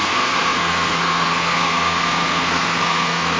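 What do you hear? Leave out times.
Twin PT6A turboprop engines and propellers of a DHC-6 Twin Otter, heard from inside the cockpit in flight on approach: a loud, steady drone over a rush of airflow noise.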